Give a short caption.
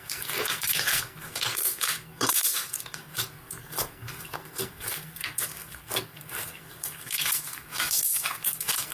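Sharp crackling and crinkling handling sounds from hands working slime and makeup, in three clusters of quick pops with quieter gaps between.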